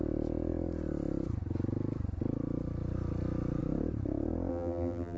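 Dirt bike engine running under throttle, its pitch rising and falling as the rider works the throttle, with short choppy drops in revs about one and a half to two and a half seconds in and again about four seconds in.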